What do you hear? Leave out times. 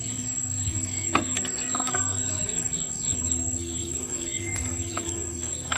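A kitchen knife slicing red chili peppers on a wooden stump chopping block, with sharp taps scattered through.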